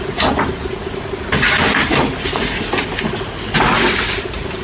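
Handling noise from unwrapping a CD album: three short rustles of its crinkly wrapping and the album being moved, over a faint steady hum.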